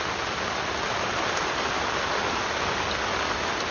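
Steady rain falling, heard from under a tent canopy.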